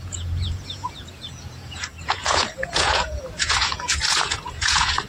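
Irregular crunching and rustling of vegetation, as someone moves through leafy crop plants, starting about two seconds in after a faint opening.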